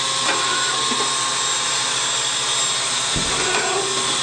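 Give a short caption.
Tsugami S20D CNC Swiss-type lathe running with its spindles and live tools spinning: a steady mechanical whine over hiss.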